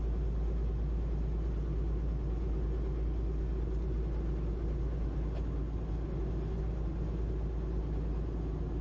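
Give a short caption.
Steady low engine and road rumble heard from inside a vehicle cab while driving at speed.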